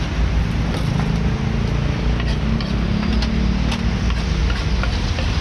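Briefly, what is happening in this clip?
Steady low rumble of outdoor background noise, with scattered light clicks and taps of a knife, a steel bowl and a wooden cutting board being handled.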